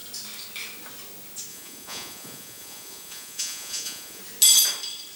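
Scattered light clicks and clinks of tableware in a restaurant dining room, with one louder, sharp ringing clink about four and a half seconds in.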